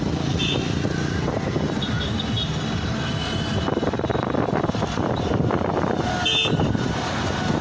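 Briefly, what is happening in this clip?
Steady engine and road noise of traffic on the move.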